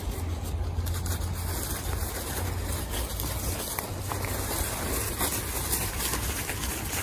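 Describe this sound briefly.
Dry fallen leaves rustling and crunching underfoot as small dogs and a walker move through them, over a steady low rumble.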